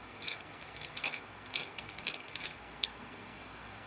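A quick run of light clicks and clacks, about a dozen over two and a half seconds: small makeup items such as brushes, a mirror or palettes being handled and set down on a table.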